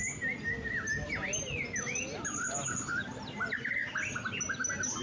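Many caged blue-crowned hanging parrots (serindit) calling at once: overlapping shrill chirps, short whistles and trills, with a fast rattling trill about four seconds in.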